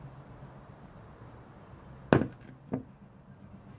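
A glass of beer set down on a table: one sharp knock about two seconds in, then a lighter knock half a second later, over a faint steady hum.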